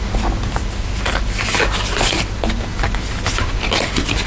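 Cartomancy cards being picked out of a spread deck on a cloth-covered table: faint scattered ticks and rustles of card stock as fingers slide and pull single cards, growing more frequent in the second half.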